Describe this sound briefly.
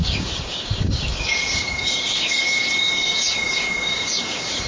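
Birds chirping steadily.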